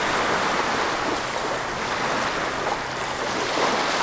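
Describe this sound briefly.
Sea waves washing in, a rushing noise that swells and eases several times.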